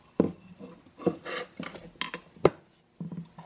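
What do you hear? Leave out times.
Hard objects handled on a workbench: a faint steady hum with a few light clicks.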